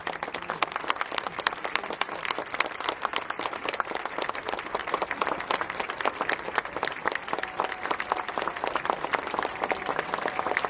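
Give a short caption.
Steady applause from a stadium crowd, many hands clapping at once without letting up.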